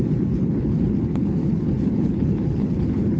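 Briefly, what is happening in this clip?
Jet airliner cabin noise in flight: a steady, loud, deep rumble of engines and rushing air heard from a window seat.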